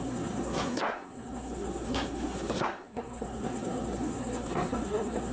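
Chef's knife chopping onion finely on a plastic cutting board: sharp knocks of the blade hitting the board at irregular intervals, about one a second.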